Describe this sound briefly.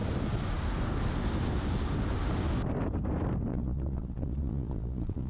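Wind buffeting the microphone of a moving car, over a steady low road rumble.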